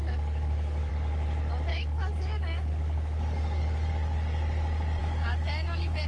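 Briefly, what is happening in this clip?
Scania 113H truck's six-cylinder diesel engine droning steadily inside the cab while cruising on the highway.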